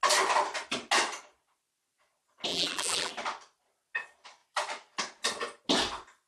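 A series of short, irregular scraping and knocking handling noises, several bursts a few seconds apart with brief silences between.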